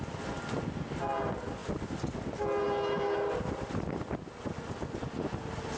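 Distant CSX freight locomotive air horn sounding a chord of several notes: the end of one blast, a short blast, then a longer blast of about a second.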